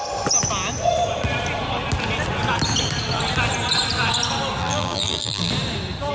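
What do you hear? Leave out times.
Basketball bouncing on a hardwood court during live play, a series of sharp knocks as it is dribbled up the floor, under players' voices and calls in a large sports hall.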